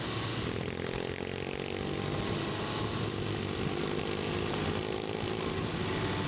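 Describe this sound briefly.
Motorcycle engines idling with an even pulse.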